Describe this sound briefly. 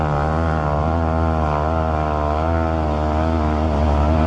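Hill-climb motorcycle engine running hard under load.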